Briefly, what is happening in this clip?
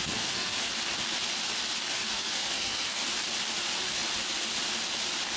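Dozens of ground-level fountain jets shooting up from a paved plaza and splashing back onto the stone: a steady hiss of falling water.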